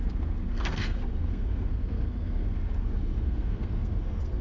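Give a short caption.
Nissan Patrol Y60 driving off-road: a steady low engine and drivetrain rumble, with three brief sharp knocks or creaks spread through it.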